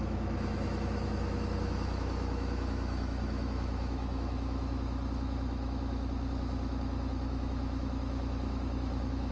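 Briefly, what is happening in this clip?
Small fishing boat's engine running under way.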